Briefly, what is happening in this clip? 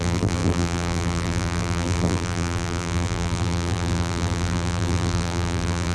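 Steady drone of a ship's engine under the rush of wind and churning wake water on a moving ship's deck.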